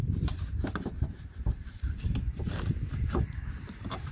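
Pleated cabin air filter scraping and rustling as it is worked into its slot under the windshield cowl, with a few light clicks and taps of the filter against the plastic.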